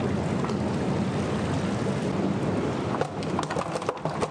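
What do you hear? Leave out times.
Steady rushing and splashing of water in eel-farm tanks.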